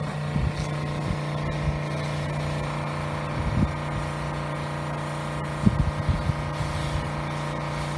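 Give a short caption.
Soft-wash spray rig's pump running with a steady hum while cleaning solution is sprayed at low pressure onto cedar shakes, with a light spray hiss and a few knocks.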